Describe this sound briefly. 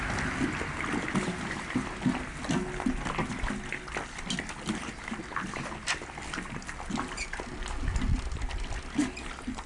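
A litter of brindle puppies eating from one metal bowl together, lapping and slurping wet food with busy irregular smacks and small clicks.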